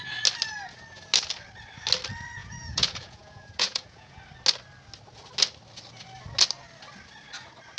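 Chickens clucking and calling, with sharp knocks roughly once a second.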